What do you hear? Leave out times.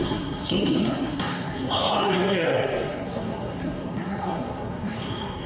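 Table tennis balls clicking off bats and tables in an echoing hall, scattered through the whole stretch from the rally at this table and others nearby.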